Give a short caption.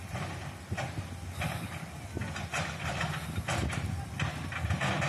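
Burning brush and pine litter crackling and popping in a forest fire, with a low steady rumble underneath.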